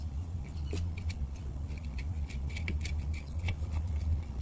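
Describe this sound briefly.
Scattered small metallic clicks and taps of a wrench and screwdriver working the bolts on a small battery's terminals as the cables are fastened, over a faint low steady rumble.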